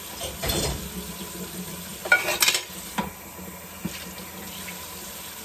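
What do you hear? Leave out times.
Kitchen tap running steadily into a sink as dishes are rinsed, with scattered clinks and knocks of dishes and cutlery against each other.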